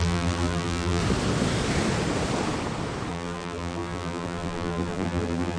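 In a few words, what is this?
water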